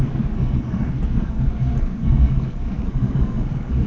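A deep, steady rumble of background noise on the microphone, with no other distinct sound.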